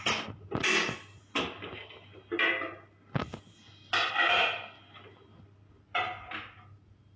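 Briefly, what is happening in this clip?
Cookware being handled: a metal lid clattering as it is lifted off a clay cooking pot and the pot knocking as it is set on a gas stove.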